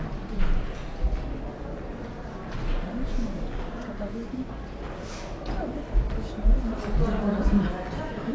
from balcony, second floor, National Theater Maribor - after a show
people leaving old hall, wooden floor, chairs, slapping doors
Maribor, Slovenia, 10 April 2015